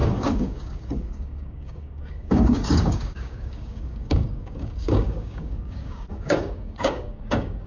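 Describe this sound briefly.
Firewood logs being dropped into the bed of a mini truck.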